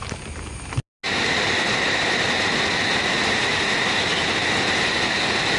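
Crickets trilling in a steady, high, unbroken chorus over an even hiss. The chorus comes in loudly after a brief quieter stretch and a short dropout about a second in.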